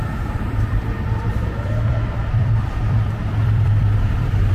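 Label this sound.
car traffic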